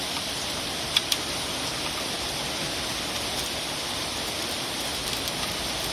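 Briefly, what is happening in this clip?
Steady rain falling: an even hiss with scattered sharper drops ticking on nearby surfaces.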